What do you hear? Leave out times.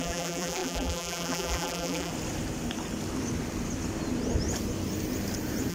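Small waves lapping and washing in shallow sea water, with wind rumbling on the microphone.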